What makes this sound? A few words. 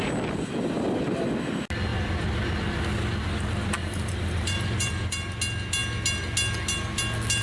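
train horn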